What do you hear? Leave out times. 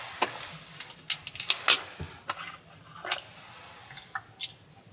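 A plastic spoon scraping and tapping in a small stainless steel pot, working food in quick strokes.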